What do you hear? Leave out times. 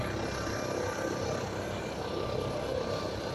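Air ambulance helicopter, an MD 902 Explorer, running on the ground: a steady rotor and engine rumble with a thin, steady turbine whine above it.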